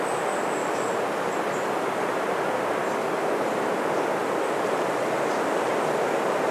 Gotska Sandön, Sweden - Forest by the light house in Gotska Sandön
A set of recordings made in one autumn morning during a work stay in the northwest coast of the uninhabited island of Gotska Sandön, to the east of Gotland, Sweden. Recorded with a Sanken CSS-5, Sound devices 442 + Zoom H4n.
Most of the tracks are raw with slight level and EQ corrective adjustments, while a few others have extra little processing.